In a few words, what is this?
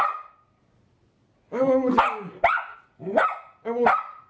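dog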